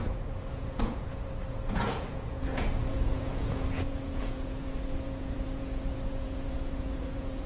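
Footsteps on a stage floor: about six short knocks, unevenly spaced, that stop about four seconds in, over a steady electrical hum.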